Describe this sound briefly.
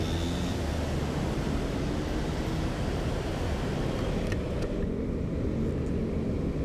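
Motorcycle riding in city traffic, engine running under a steady rush of wind and road noise on the microphone.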